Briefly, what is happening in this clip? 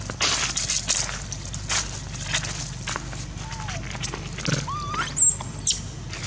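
Dry leaves and gritty ground rustling and scraping as an adult long-tailed macaque drags a baby macaque.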